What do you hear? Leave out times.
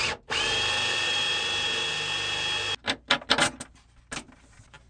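Power drill running in several long bursts, its motor whining steadily as a twist bit bores through a board.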